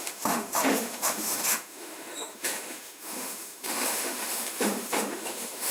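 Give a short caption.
Flower stems and leaves rustling, crackling and knocking as they are handled and pushed into a floral arrangement, in irregular bursts of handling noise.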